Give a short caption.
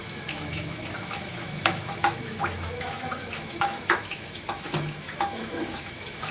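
Sun-dried potato chip slices frying in hot oil in a wok: a steady sizzle with irregular sharp crackles and pops.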